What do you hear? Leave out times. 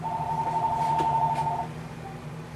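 A telephone ringing.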